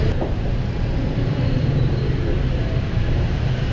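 Steady low rumble of a portable gas stove's burner heating a pot of hot-pot broth.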